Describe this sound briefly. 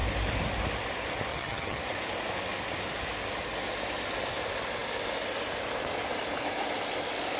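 Water falling in sheets from stainless steel spillway outlets in a raised pond wall and splashing into the shallow channel below, a steady rushing.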